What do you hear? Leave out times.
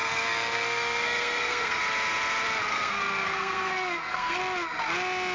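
Middleweight superbike engine heard from a camera on the bike as it is ridden at speed, with wind rush.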